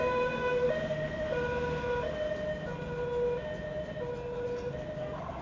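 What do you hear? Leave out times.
Emergency vehicle siren, on the white Land Rover Defender with a roof beacon.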